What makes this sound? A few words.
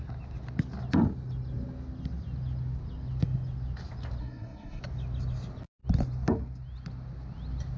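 soccer ball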